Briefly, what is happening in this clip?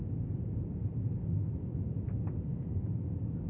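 Steady low rumble of an airliner cabin during the landing descent: jet engine and airflow noise heard from a window seat, with a faint steady hum over it.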